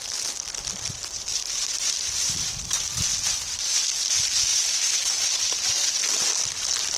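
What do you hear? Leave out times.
Irregular rustling, crinkling and crackling: handling noise as the wire cage trap is picked up and carried through long grass, with many small clicks from the moving cage.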